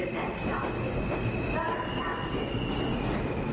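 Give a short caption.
R160A-1 New York City subway train pulling out of a station and running away down the track: a steady rumble of steel wheels on rail with clacking over the joints.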